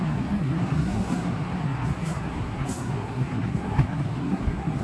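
Miniature-railway steam train running along the track, heard from a passenger car behind the locomotive: a steady low rumble of the wheels on the rails, with a few brief faint high hisses about one, two and three seconds in.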